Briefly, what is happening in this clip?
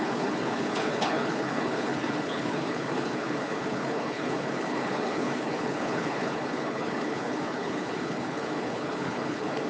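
Steady rumble of a departing Bombardier 5000-series 'L' train running away along the elevated tracks, easing slightly as it recedes, with a faint steady whine.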